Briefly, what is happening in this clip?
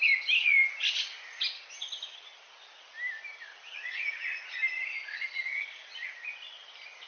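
Birds chirping and calling in many short, quick bursts.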